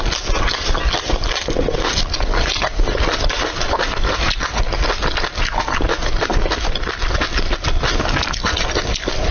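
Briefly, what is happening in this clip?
Close-miked chewing of crisp green chili peppers coated in chili flakes: a dense, continuous run of crunches and mouth clicks.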